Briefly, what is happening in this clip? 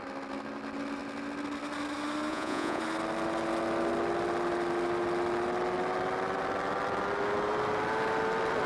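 A sports motorcycle's engine heard onboard at high revs on a race track, with a steady rush of wind.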